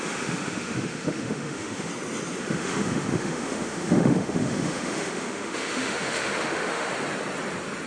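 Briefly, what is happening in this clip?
Ocean surf breaking and washing up a beach, with wind buffeting the microphone.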